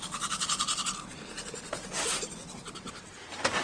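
Fast scratchy rubbing for about a second and a half, then a short rustle a little past halfway and a click near the end.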